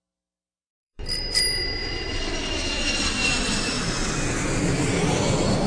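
After about a second of silence, a bicycle bell dings twice in quick succession and its ring fades over the next few seconds. A steady rumbling background noise starts with it.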